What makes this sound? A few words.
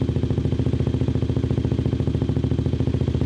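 motorcycle engine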